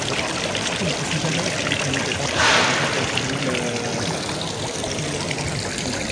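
Water from the Piazza Farnese fountains splashing steadily into their stone basins, briefly louder about two and a half seconds in.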